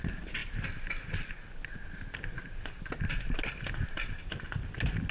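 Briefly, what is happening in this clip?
Quick footsteps over dirt and gravel with gear knocking, and a few sharp cracks.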